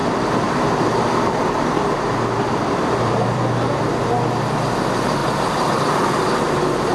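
Chiltern Railways Class 168 diesel multiple unit moving along the platform, its underfloor diesel engines and wheels on the rails making a steady noise, with a low engine hum that swells for a couple of seconds midway.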